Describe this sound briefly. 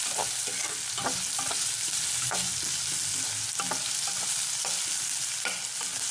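Chopped vegetables sizzling in hot oil in a pan while a spatula stirs them, with frequent scrapes and knocks against the pan.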